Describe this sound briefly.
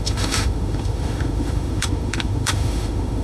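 Plastic 3x3 Rubik's cubes being turned and handled, giving a scattering of sharp clicks.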